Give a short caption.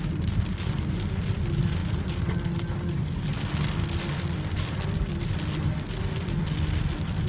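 Rain falling on a car's windscreen and body, heard from inside the cabin over a steady low rumble of the moving car on the wet road.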